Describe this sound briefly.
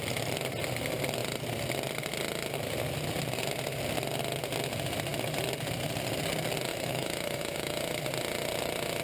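Champ kart engine running steadily, heard from a camera mounted on the kart.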